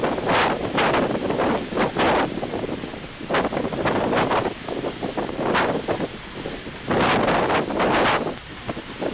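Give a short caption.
Wind gusting against an outdoor nest-camera microphone.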